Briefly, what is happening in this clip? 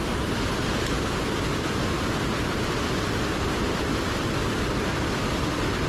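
Steady rush of a mountain headwater stream, water pouring over rocks and small falls.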